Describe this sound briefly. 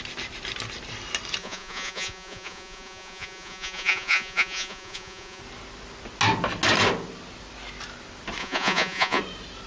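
Kitchen knife cutting the head off a young yellowtail (inada) on a wooden cutting board: scattered scraping and crunching as the blade works through scales, gill plate and bone.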